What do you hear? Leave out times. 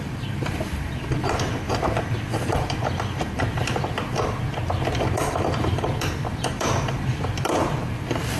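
Combination key lockbox being handled.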